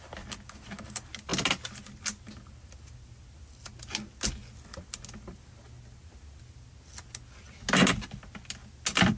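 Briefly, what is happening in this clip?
Small crinkles, clicks and taps of double-sided foam tape and paper being handled and peeled by hand, with a few louder sharp snaps spread through.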